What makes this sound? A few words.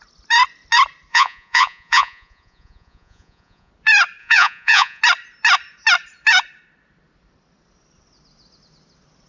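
turkey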